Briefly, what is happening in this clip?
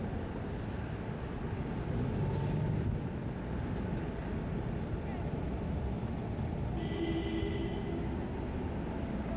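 Busy city street ambience.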